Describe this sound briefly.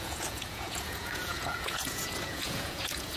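Eating sounds: chewing and lip smacks, with irregular small clicks of fingers and food on stainless steel plates, as rice and curry are eaten by hand.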